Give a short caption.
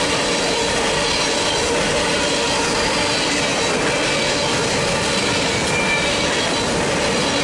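Freight train of covered hopper cars rolling past close by: a steady loud rumble and rattle of steel wheels on the rails, with a thin wheel squeal throughout.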